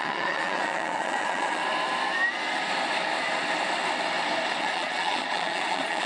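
Thermomix TM6 motor running at high speed, its blades chopping raw onion, carrot and leek into a purée: a steady whine that steps up slightly in pitch about two seconds in.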